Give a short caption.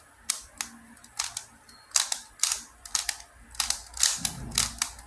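QiYi MoFangGe Master Pyraminx being turned by hand.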